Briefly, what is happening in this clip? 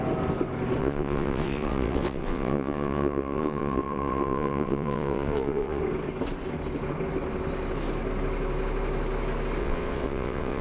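Onboard a Transbus Trident double-decker bus: the diesel engine and driveline run steadily under way, with a transmission whine that rises and falls as the bus pulls and changes gear.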